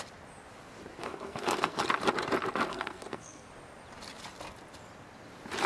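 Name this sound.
tinder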